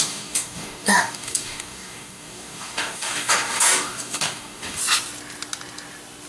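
A spoon scraping softened ice cream out of a carton, in scattered short scrapes, with a sharp knock a little past halfway.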